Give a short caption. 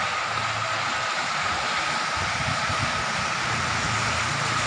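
Heavy rain falling steadily, an even hiss of rain on the wet street and roof.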